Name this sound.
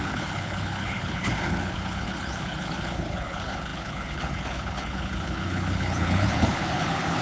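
tractor engine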